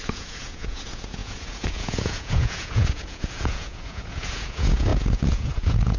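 Hands rubbing and patting stretchy sportswear fabric worn on the body: soft rustling and scratching, with a cluster of low dull thumps in the second half.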